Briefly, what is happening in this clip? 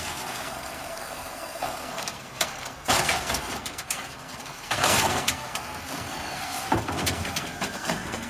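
Automated side-loader garbage truck working and moving: its diesel engine revs up and down again and again.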